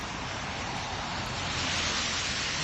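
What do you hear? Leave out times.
Steady rushing noise of road traffic on a slushy winter street.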